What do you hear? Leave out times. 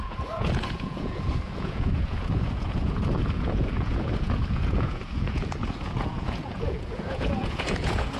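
Mountain bike riding a rough dirt forest trail: tyre rumble and rattle from the bike, with wind buffeting the handlebar-mounted microphone.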